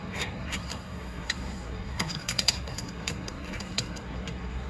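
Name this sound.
hand tools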